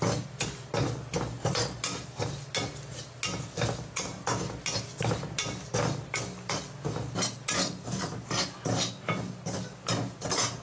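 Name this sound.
spatula stirring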